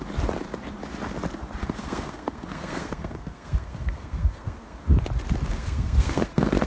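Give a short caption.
Footsteps crunching through several inches of fresh, untrodden snow, a steady walking rhythm of soft crunches.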